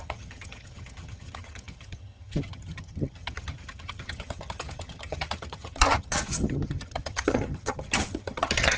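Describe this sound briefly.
Irregular clicks and knocks from a hand-held camera being carried on foot, footsteps and handling mixed together.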